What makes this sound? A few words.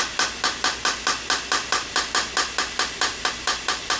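pepper grinder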